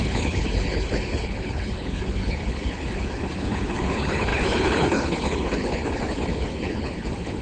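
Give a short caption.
Freight cars of a long manifest train rolling past close by: a steady, loud rumble of steel wheels on rail.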